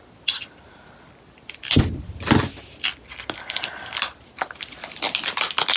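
Washi tape and its packaging being handled: a few light taps and one knock about one and a half seconds in, then a run of crinkly, crackling tearing sounds near the end as the tape is pulled from its roll.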